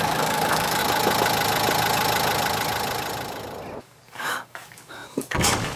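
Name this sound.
car engine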